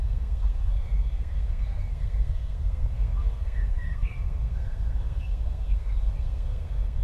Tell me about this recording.
17:00 Berlin, Buch, Mittelbruch / Torfstich 1